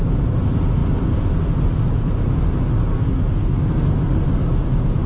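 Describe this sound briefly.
Steady cabin drone of a BMW X5 E70 3.0d, a straight-six diesel, cruising at about 180 km/h: wind and tyre noise over a low, even engine hum.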